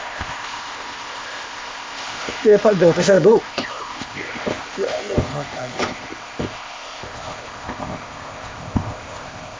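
Mustard greens sizzling in an iron wok over a wood fire while a metal spoon stirs them, scraping and knocking against the pan. There is a louder burst about three seconds in, and a few sharp taps after it.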